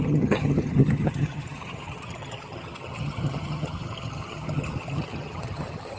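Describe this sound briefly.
Water running steadily from a concrete-lined irrigation channel where it spills into a flooded paddy field.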